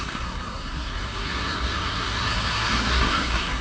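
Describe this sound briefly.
Motorcycle engine running while riding, heard from the rider's seat, under a steady rush of wind and road noise on the microphone.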